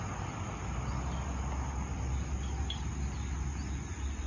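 Steady high-pitched chirring of crickets over a steady low background rumble.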